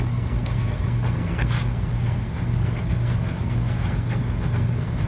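Pen writing on notebook paper: faint, short scratching strokes as a word is written out by hand, over a low steady hum.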